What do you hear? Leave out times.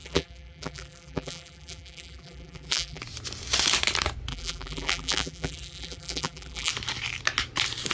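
White gift-wrapping paper being unfolded and pulled off a box.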